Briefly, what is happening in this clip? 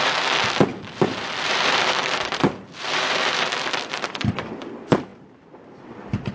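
Party Power 207 firework battery firing a rapid volley of shots.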